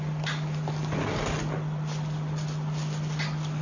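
Handling noises as a handbag is set down and clothing is picked up: a brief rustle about a second in and a few soft clicks, over a steady low hum.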